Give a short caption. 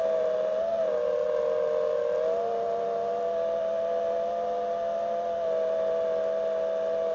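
Snowmobile engine running at a steady high pitch under load as the sled climbs a ski slope, the pitch wavering only slightly.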